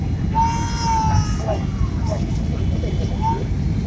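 Steady low rumble of a Boeing 767's cabin noise, from engines and airflow, on final approach. A high-pitched voice sounds for about a second starting half a second in, and briefly again near the end.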